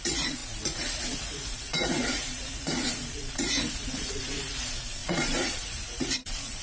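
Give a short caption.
Prawns sizzling in a black pan, steady high hiss.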